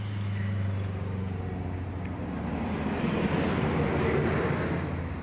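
Motor vehicle engine running close by with a steady low hum, and a swell of engine and road noise from about halfway through that eases near the end, as a vehicle passes on the road.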